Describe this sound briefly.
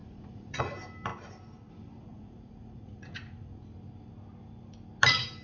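Chef's knife knocking on a wooden chopping board a handful of times as a garlic clove is crushed and roughly chopped. Later come two louder clinks and a few small ticks of metal utensils against a stainless steel mixing bowl as the garlic and gochujang go in.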